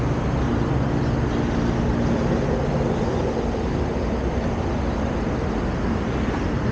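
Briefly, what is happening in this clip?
Steady rumble of road traffic.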